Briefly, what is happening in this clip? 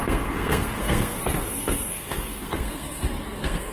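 A train rolling slowly over the station tracks.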